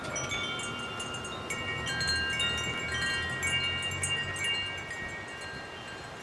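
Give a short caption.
Metal tube wind chimes ringing.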